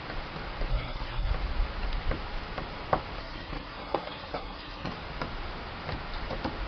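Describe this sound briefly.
Great tit pecking at seeds on deck boards: faint, irregular sharp taps of its beak against the wood, coming in scattered runs.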